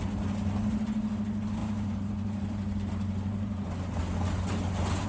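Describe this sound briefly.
A vehicle engine running steadily as the vehicle drives, its pitch shifting a little now and then, with frequent short knocks.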